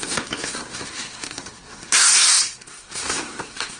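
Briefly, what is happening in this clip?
Shieldon Boa folding knife's D2 steel blade slicing through a sheet of paper.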